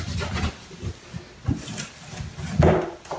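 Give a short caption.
A cloth rubbing and wiping over an acrylic bathtub surface, clearing grinding dust from a ground-out crack, with a few short knocks against the tub.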